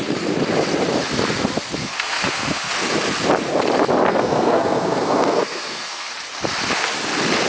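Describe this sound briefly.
Skis hissing and scraping over packed snow, swelling and fading with the turns, mixed with wind rushing over the microphone.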